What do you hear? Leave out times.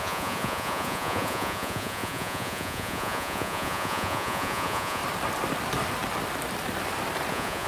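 A rain shower falling steadily: an even hiss with scattered sharp clicks of drops.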